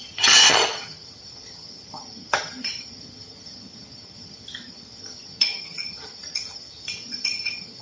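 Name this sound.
cutlery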